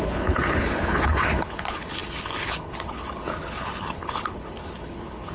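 Crinkling and tearing of a thin plastic wrapper, loudest in the first two seconds, then a few light clicks and taps: a juice carton's drinking straw being unwrapped.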